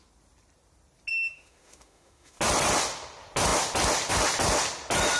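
A shot timer gives its start signal, one short high-pitched beep. About a second and a half later a handgun fires a string of about seven shots, in quick pairs and singles over roughly two and a half seconds.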